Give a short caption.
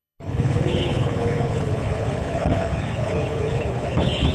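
Potato fries deep-frying in a street-stall fryer: hot oil sizzling and crackling loudly while the wire frying basket of fries is lifted and shaken.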